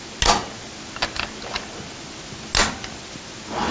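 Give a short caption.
Scattered clicks and knocks of the aluminium FMHD vacuum area gripper being handled on a wooden workbench as its quick-change profile is fitted back on and tightened.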